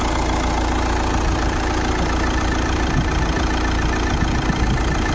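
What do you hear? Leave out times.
Audi Q3's four-cylinder 2.0 TDI common-rail diesel engine idling steadily right after start-up, on its first run after a full service and oil change.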